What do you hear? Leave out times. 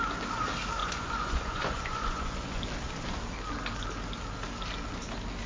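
Water dripping into still water: scattered soft plinks of single drops.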